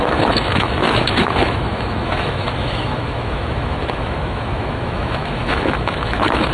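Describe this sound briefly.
Footsteps on a gravel path.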